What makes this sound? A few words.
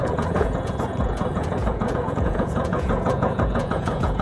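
scooter engine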